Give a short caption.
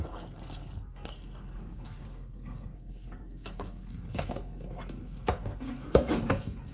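A Persian kitten batting and pouncing at a feather wand toy.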